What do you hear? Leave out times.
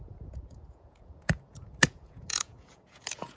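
Bushcraft knife splitting and working thin sticks of kindling.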